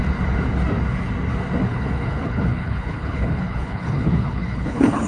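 Running noise heard inside a Japan Railways double-decker train car while it travels: a steady low rumble with an even hiss over it. A few sharp knocks come about five seconds in.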